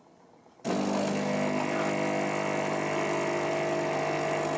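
DeLonghi Magnifica Evo bean-to-cup coffee machine running with a steady buzzing hum while it dispenses. The hum starts suddenly about half a second in and cuts off abruptly near the end.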